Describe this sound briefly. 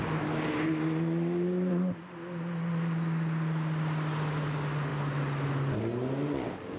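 Several sports car engines accelerating and revving past one after another, the pitch climbing and dropping with each gear change, among them a Ferrari 458 Speciale's V8. The sound jumps abruptly from one car to the next several times.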